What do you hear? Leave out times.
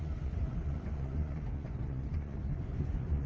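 Car driving on a narrow road, heard from inside the cabin: a steady low engine and tyre rumble.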